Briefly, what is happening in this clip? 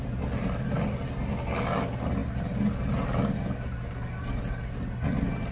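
Electric hand mixer running steadily, its beaters creaming butter and brown sugar in a stainless steel bowl.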